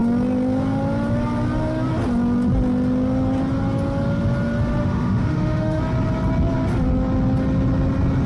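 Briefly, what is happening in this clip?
Tuned Audi RS3's turbocharged 2.5-litre five-cylinder, heard from the cabin.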